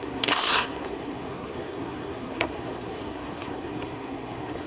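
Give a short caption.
Light metal clicks and rattles from the pins and springs of a Defiant 5-pin lock being dumped out of its cylinder.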